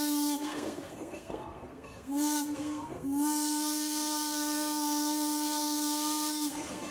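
Steam whistle of Norfolk & Western 4-8-0 locomotive #475 blowing with a hiss of steam: a blast that ends about half a second in, a short toot, then a long blast of about three and a half seconds. The long-short-long ending is the close of the standard grade-crossing signal.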